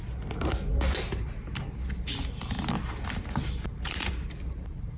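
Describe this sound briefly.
Paper journal crafting: stickers peeled from their backing with metal tweezers and pressed onto a paper page, giving irregular light taps, scratches and paper rustling.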